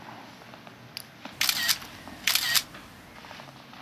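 Smartphone camera shutter sound, taking a picture twice, the two shots just under a second apart.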